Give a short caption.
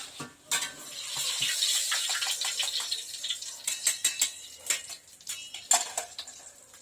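Hot cooking oil sizzling in a wok.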